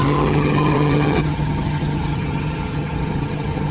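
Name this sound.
reversing alarm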